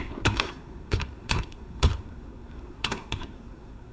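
Typing on a computer keyboard: a scattered run of separate keystrokes with uneven pauses between them, as a short name is keyed in.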